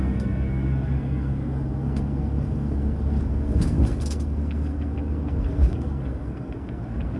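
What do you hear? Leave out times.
Engine hum and road rumble inside a moving taxi's cabin, with a few short knocks.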